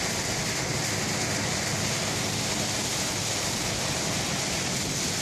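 Steady, loud rush of heavy hurricane rain hitting a moving car's windshield and body, mixed with wind and the hiss of tyres on a flooded road.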